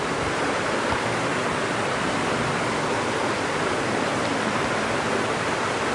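Steady, even hiss of noise, like static or rushing air, with no pitch to it.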